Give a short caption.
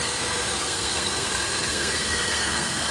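Holden Commodore's 3.8-litre pushrod V6 (Buick 3800) running steadily at idle.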